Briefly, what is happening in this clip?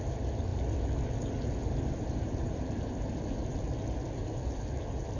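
Steady low rumble of an ATR 72's two turboprop engines running at taxi power.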